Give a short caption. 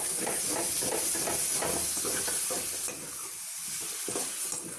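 Taro root (colocasia) pieces frying in oil in a metal kadai with a steady sizzle, while a perforated steel ladle stirs them, scraping and clicking against the pan.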